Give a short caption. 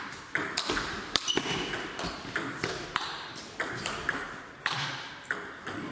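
A table tennis rally.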